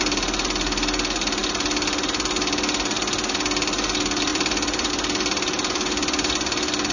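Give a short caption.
Super 8 film projector running: a steady mechanical whir and hum over constant hiss.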